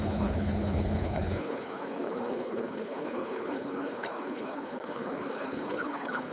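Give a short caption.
Petrol pump dispensing fuel into a car, a steady low hum.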